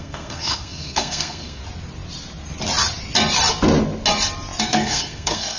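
Metal spatula scraping and stirring in an aluminium wok while spice paste and sliced spring onion sizzle in oil. The strokes are sparse at first, then come quicker and louder from about two and a half seconds in.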